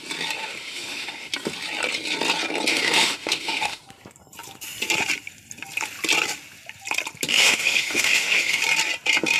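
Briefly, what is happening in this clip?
A metal spoon stirring dark sugar syrup in a wok, scraping and clinking against the pan in irregular bursts.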